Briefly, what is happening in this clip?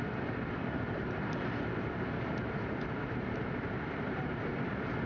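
E4 series Shinkansen running at speed through a tunnel, heard from inside the passenger car: a steady, unbroken rumble and rush of wheels and air with no let-up.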